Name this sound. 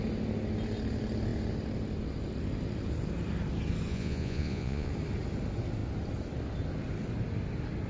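engine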